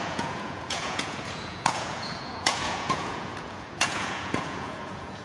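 Badminton rally: rackets striking the shuttlecock in a string of sharp hits roughly every half second to second, each ringing briefly in the hall. One of them is an overhead smash about four seconds in.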